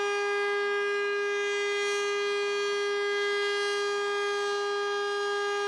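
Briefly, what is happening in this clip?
Federal Signal STL-10 outdoor warning siren sounding its daily noon test blast.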